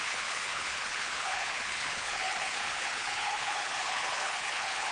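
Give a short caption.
Concert hall audience applauding, a dense steady clapping that starts abruptly just as the harp concerto ends.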